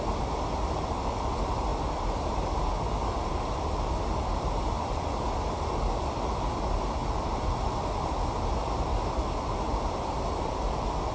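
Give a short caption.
Steady, loud rumbling noise that holds level throughout, with no distinct events in it.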